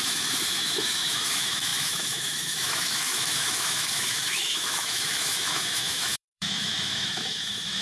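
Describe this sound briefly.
Outdoor forest ambience: a steady, high-pitched insect drone over a noisy background.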